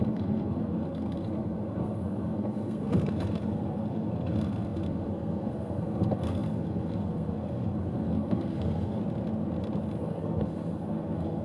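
A car driving slowly along a wet road: a steady low engine hum with tyre and road noise, broken by a couple of brief faint clicks.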